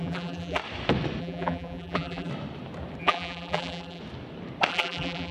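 Badminton rally: rackets striking the shuttlecock, a string of sharp hits roughly once a second, over the background noise of an indoor hall.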